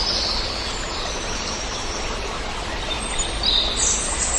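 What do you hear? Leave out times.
Birds chirping and calling in scattered clusters of short high notes over a steady background hiss.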